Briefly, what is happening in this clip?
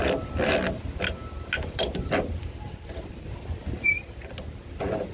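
Metal clicks and short rattles as an alternator is turned and worked by hand in a bench vise.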